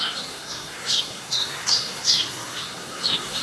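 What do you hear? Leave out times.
Small songbirds chirping: many short, high calls.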